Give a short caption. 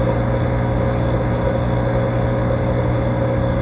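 Aquarium pump motor humming steadily, a low hum with several steady higher tones over it.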